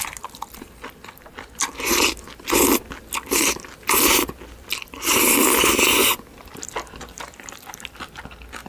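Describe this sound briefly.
Close-miked eating.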